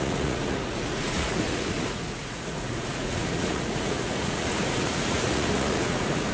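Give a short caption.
Ocean surf: waves breaking and washing in a steady rush, with wind.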